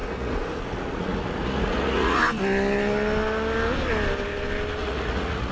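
Motorcycle engine pulling away, revving up about two seconds in, a quick upshift, then holding a steady note, under a constant rush of wind on the microphone.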